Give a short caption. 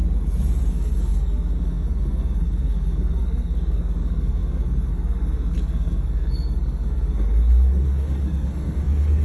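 Low, steady rumble of a vehicle driving slowly over a sandy track, heard from inside the cab.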